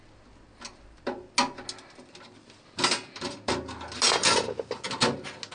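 Thin stainless-steel sheet metal being handled: light clicks, knocks and clatter as the stove box and its hinged lid are moved and shut, thickest and loudest about three and a half to four and a half seconds in.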